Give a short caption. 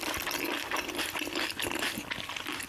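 Close-miked chewing and crunching of a lobster-claw spring roll with lettuce and herbs in rice paper: a dense, continuous run of crisp, wet clicks and crackles.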